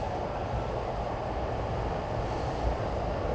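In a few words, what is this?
train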